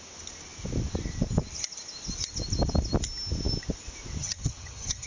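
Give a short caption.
Hand blade shears snipping through a Shetland sheep's fleece.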